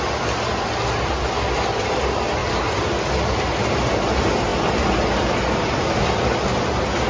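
MTH O gauge R62A subway model train running past on its track: a steady rumble and clatter of the wheels and motors, a little louder around the middle as the cars pass close.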